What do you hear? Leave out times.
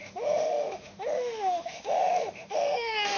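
Baby crying in a rapid string of short wails.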